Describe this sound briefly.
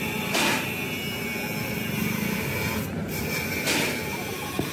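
Steady hissing machine noise.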